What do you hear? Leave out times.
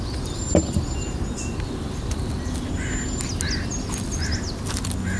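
Food prep on a wooden cutting board: a folding knife slicing tomato and knocking on the board, with three sharp knocks. Birds chirp and crows caw repeatedly in the background.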